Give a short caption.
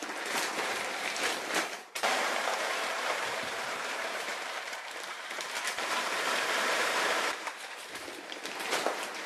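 Plastic dog-food bags crinkling and rustling as they are handled and squeezed, with scattered small clicks of dry kibble dropping onto the floor.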